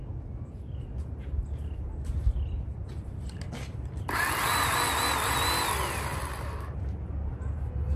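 Ryobi electric pole saw's chain motor switching on suddenly about halfway in, running at full speed for a second and a half, then spinning down with a falling whine once the trigger is released.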